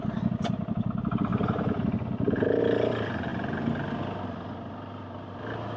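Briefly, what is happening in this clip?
Big adventure motorcycle engine running under way, the revs rising and falling as the throttle opens and closes.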